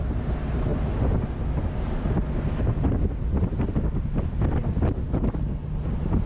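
Strong wind gusting across the microphone on the deck of a catamaran under way at sea, with the rush of waves and water beneath it. The sound cuts out completely for a moment just after the start.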